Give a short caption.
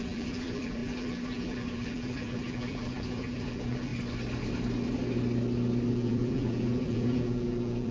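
Drain pump of a Kenmore Elite HE3t (Whirlpool Duet) front-loading washer running a steady hum as it pumps the wash water out during the diagnostic test's drain step, a sign that the drain is working.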